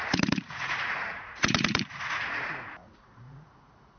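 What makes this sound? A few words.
machine gun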